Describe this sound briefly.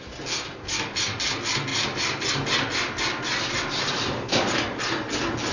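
Screws being turned out of a gas grill's sheet-metal back panel with a hand screwdriver.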